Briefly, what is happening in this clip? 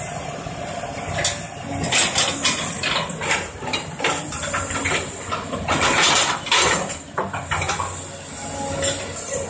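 Caterpillar 320D hydraulic excavator working: its diesel engine runs steadily under load while the steel bucket knocks and scrapes among broken concrete slabs, giving irregular clanks and grinding clatter.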